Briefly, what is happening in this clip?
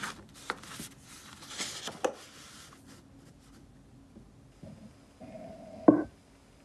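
Sheets of construction paper and a cut-out paper template being shifted and laid flat.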